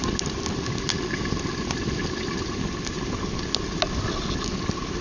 Trachoulas Beach, Gortina, Greece - Cooking with Fire
You can listen to the fire and the water boiling. We were cooking lentils..